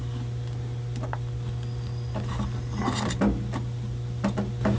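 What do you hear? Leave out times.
A few faint clicks and taps of small metal parts as a hole adapter is slid onto a dial indicator and fitted, over a steady low hum.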